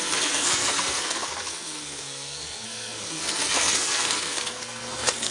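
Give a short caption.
Vacuum cleaner running over a shag rug.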